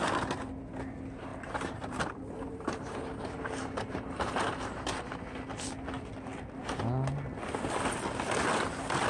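Hot Wheels blister packs, plastic bubbles and cardboard cards, crinkling and clacking against each other as they are pushed aside and lifted on a crowded peg shelf. The handling comes in bursts and is loudest near the end, over a steady low hum.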